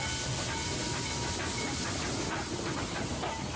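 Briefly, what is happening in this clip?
Western Maryland 1309, a 2-6-6-2 articulated steam locomotive, pulling a passenger train past close by: a deep steady exhaust with steam hissing.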